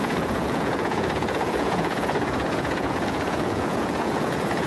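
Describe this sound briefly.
Mi-17 helicopter flying low overhead and hovering: the beat of its five-blade main rotor and its twin turboshaft engines, loud and steady.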